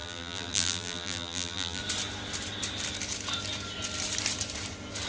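Aluminium foil crinkling and rustling as hands fold and press it tightly around a roll of embutido, with irregular small crackles throughout over a steady low hum.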